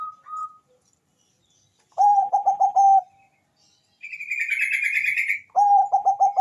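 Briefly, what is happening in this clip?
Bangkok-strain zebra dove (perkutut) singing.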